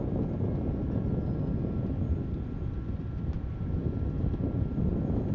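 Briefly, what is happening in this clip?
Franz Kleine Cleanliner Mega sugar beet cleaner-loader working steadily under load: engine, pick-up rollers and conveyors running as sugar beets tumble through the machine. A faint thin steady whine sits above the machine noise.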